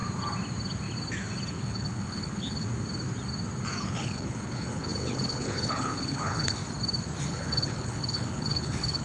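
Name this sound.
cricket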